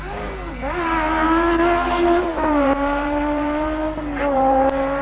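Racing sidecar motorcycle engine revving hard at speed. The pitch falls about two and a half seconds in and climbs again near the end.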